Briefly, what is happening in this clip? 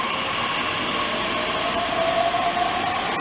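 DB class 442 (Bombardier Talent 2) electric multiple unit pulling away, its traction motors giving several whining tones that rise in pitch as it gathers speed.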